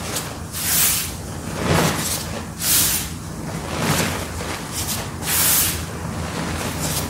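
A dry mix of Ajax cleanser powder and baking soda dropping and crumbling from hands onto a powder-covered surface. It makes soft hissing swishes every second or so, with squishing as the hands press into the heap.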